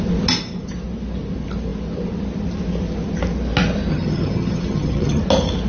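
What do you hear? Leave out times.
Metal spoon and fork scraping and clinking against a ceramic plate and bowl while eating, in scattered clicks over a steady low hum.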